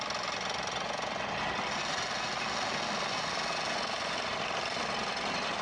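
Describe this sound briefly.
HUDDIG backhoe loader's diesel engine working under load while its cable plough is dragged through the verge soil, a dense mechanical clatter.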